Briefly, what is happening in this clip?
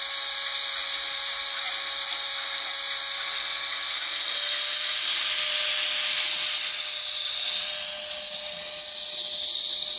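N-scale model train running.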